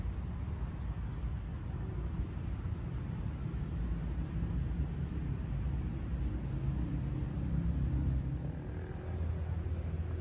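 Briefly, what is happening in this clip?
Steady low outdoor rumble that goes on throughout.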